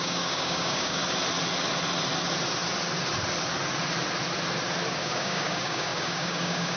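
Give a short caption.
Steady low hum and hiss of running workshop machinery.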